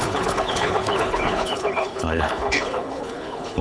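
Outdoor background ambience with birds chirping, small high chirps over a steady low hum.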